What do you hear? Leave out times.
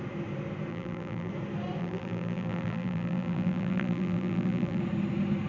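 Donuts deep-frying in a pan of hot oil: a steady sizzle and bubbling over a low, even hum.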